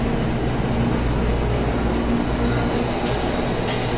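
Steady rushing noise of commercial kitchen ventilation with a low hum. A few short clatters come near the end.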